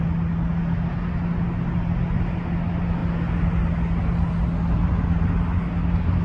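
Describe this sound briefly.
Steady road-traffic noise with a constant low engine hum underneath.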